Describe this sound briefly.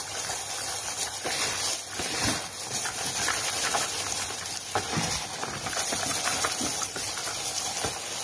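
Hands mixing oiled, spiced noodle strips and chopped meat for norin in a plastic basin: a steady wet rustling and squishing with many small ticks.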